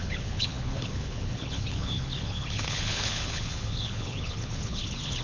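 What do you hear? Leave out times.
Outdoor ambience: small birds chirping on and off, with a high, fast trill in stretches, over a low steady rumble. Now and then comes a brief rustle of leaves as the Buff Orpington hens jump and peck at the raspberry canes.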